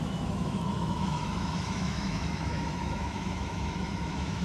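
Sprintcar V8 engine running steadily at a constant speed, a loud continuous low rumble with no revving.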